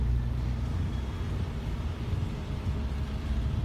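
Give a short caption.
Steady low rumble of a car's engine and tyres on a wet road, heard from inside the moving car's cabin.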